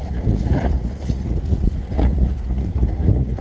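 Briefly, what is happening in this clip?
Mountain bike riding down loose forest singletrack: wind rushing over the camera microphone and tyres rolling over dirt, with scattered knocks and rattles from the bike over bumps.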